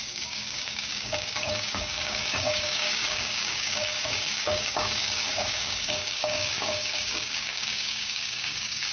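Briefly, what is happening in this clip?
Curry leaves sizzling in hot oil in a non-stick frying pan.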